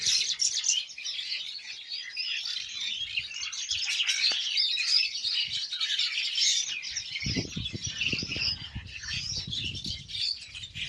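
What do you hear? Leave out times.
Many caged starlings (Asian pied starlings and black-winged mynas) chirping and chattering.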